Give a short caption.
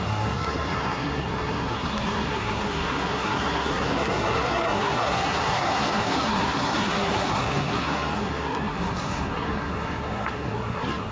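Flatbed tow truck's engine running as it drives slowly past close by, a steady rumble with road noise.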